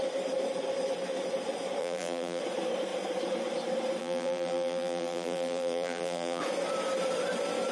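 Machinery in an old corn-shelling setup running with a steady, even hum, with no crunch of cobs being fed.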